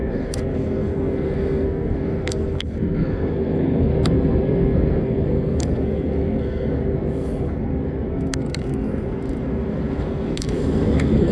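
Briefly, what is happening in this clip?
A steady low mechanical drone with a constant hum runs throughout, with scattered small clicks and taps over it.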